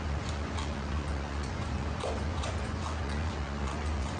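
A young macaque monkey eating chicken and rice by hand from a plate: small irregular clicks and smacks, about two or three a second, with one louder click about two seconds in. A steady low hum runs underneath.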